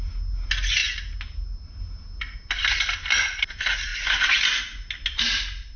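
Painted AR-15 rifle parts handled on a workbench: a run of short scrapes and light metallic clicks, busiest in the second half.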